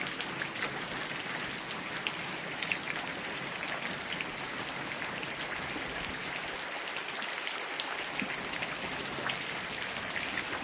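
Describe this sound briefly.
Steady rain falling on foliage and wet ground, a constant hiss with many separate drops ticking close by.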